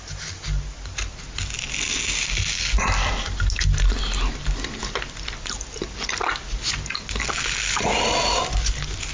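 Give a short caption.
Close-miked biting and chewing of pizza, with the crust crunching.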